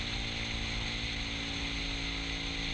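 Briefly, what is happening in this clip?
Yamaha Cygnus scooter's single-cylinder four-stroke engine running at a steady cruising speed, its pitch holding nearly level, under a steady rushing hiss of wind and road noise from the moving scooter.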